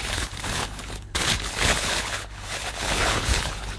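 Thin white packaging wrap crinkling and rustling as it is pulled off a handheld vacuum, louder about one and a half seconds in and again around three seconds.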